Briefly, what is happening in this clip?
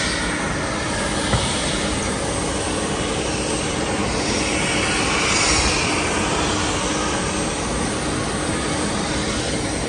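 Jet airliner engines running on the airport apron.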